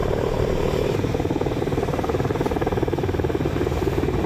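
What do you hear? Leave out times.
AH-64 Apache attack helicopters in flight: continuous rotor and engine noise that swells and eases a few times.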